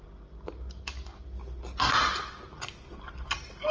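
Close-up chewing of a mouthful of rice and soup, with scattered wet mouth clicks and a loud sharp double smack about halfway. Near the end comes a short appreciative 'mmm' that rises and falls in pitch.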